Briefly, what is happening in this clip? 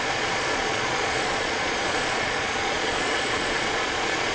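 Hot-air rework station blowing steadily onto a RAM chip on the graphics card's board to melt its solder for removal: an even hiss of air with a faint whine.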